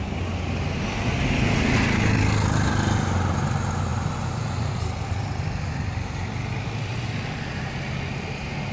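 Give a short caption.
Road traffic: vehicles passing one at a time, each swelling up and fading away, about five passes over a steady background hum.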